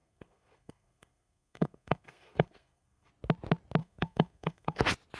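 Taps on a smartphone's on-screen number keypad as a phone number is entered: three taps, a pause, then a quick run of about eight. A short hiss follows near the end.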